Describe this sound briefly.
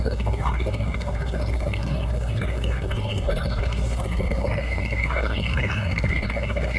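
A small wooden boat's engine running steadily while under way, with water rushing along the hull.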